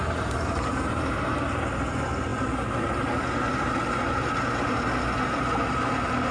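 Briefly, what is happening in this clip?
Airbus AS350 helicopter's turbine engine running on the ground, a steady high whine over a low rumble.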